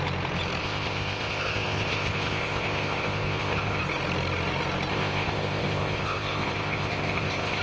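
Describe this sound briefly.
Track-Marshall crawler tractor's diesel engine running steadily under load as it tows a plough through the field.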